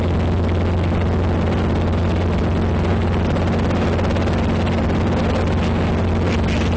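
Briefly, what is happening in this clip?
Light helicopter in level flight, heard from inside the cockpit: its engine and rotor make a loud, constant drone with a strong low hum.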